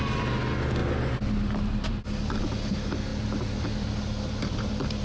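Ford Super Duty pickup truck idling with a steady low engine hum. Several sharp clicks and knocks come over it as the rear door handle is pulled and the door swung open.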